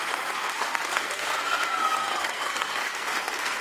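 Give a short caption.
A roomful of people applauding steadily.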